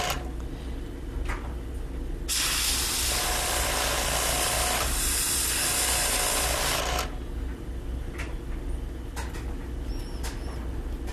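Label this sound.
airbrush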